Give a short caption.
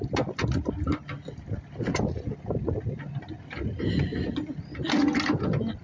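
Yanmar mini excavator's engine running as it digs and moves its arm and bucket, with an uneven low rumble throughout.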